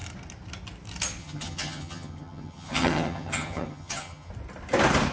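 Steel flatbed shopping trolley rattling and clattering as it is pulled free of the coin lock and rolled over brick paving. There are two louder stretches of clanking, about two and a half and four and a half seconds in.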